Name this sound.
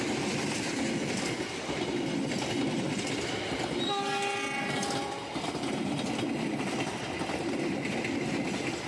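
passenger train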